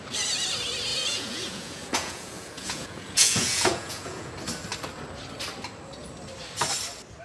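Car assembly line tooling: bursts of compressed-air hiss, one about a second long near the start, a loud short one midway and another near the end, with scattered clanks and clicks of metal tools.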